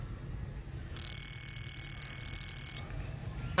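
Cleaned port fuel injector from a Honda Accord V6 clicking rapidly and steadily, like a fast buzz, as a pulse tester fires its solenoid for about two seconds, starting about a second in. It clicks quite well: the solenoid is actuating again after being stuck by gum and varnish.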